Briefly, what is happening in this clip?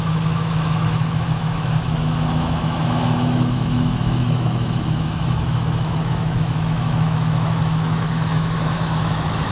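Chevrolet Camaro SS's 5.7-litre LS1 V8 idling steadily.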